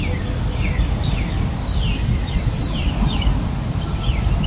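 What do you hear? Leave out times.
Outdoor dawn insect and bird sounds.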